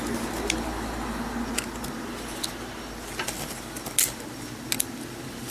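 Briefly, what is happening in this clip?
Small clicks and taps of a VW Golf Mk4 door lock cylinder's metal and plastic parts being handled by fingers as the tailpiece and spring cover are taken off.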